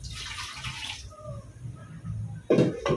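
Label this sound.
water, bowl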